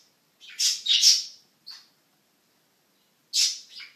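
A person's breathy, voiceless laughter: a few short hissing breaths bunched about a second in, with one more near the end.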